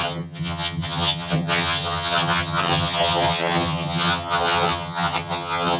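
A crinkly plastic snack bag being opened and handled, giving a dense run of crackles that is loudest about midway.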